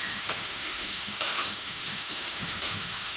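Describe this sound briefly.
Dal vadas deep-frying in hot oil: a steady sizzle with crackling, and now and then the scrape of a steel spatula turning them in the pan.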